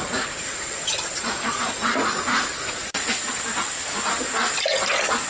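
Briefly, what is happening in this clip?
Farmyard poultry, ducks and chickens, calling on and off in short bursts.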